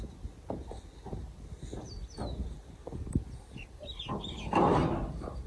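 Footsteps scuffing along a dirt path, with a few faint bird chirps and one short, louder burst of noise about five seconds in.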